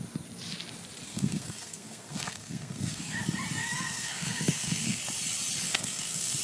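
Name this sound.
rooster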